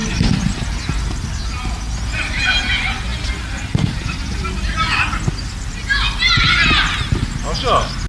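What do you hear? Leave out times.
A football kicked during goalkeeper drills.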